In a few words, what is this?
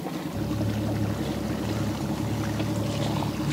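boat motor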